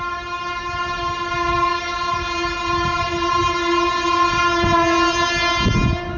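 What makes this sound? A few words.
train horn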